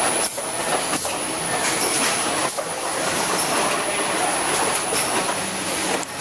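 Automated plant tray-filling line running: conveyors and robot arms clatter and rattle irregularly under a steady high-pitched whine.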